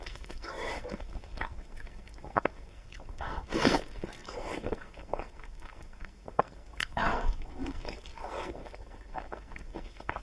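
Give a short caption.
Close-miked biting and chewing of braised beef knee bone with its tendon and cartilage: many short mouth clicks and smacks, sped up to double speed.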